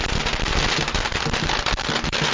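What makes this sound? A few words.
firecrackers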